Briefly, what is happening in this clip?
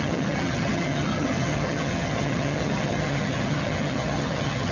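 Ocean surf washing steadily onto the beach.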